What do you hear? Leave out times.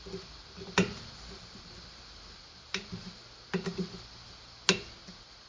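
Scattered metal clicks and taps of hands and tools working on the cover and axle of an e-bike direct-drive hub motor.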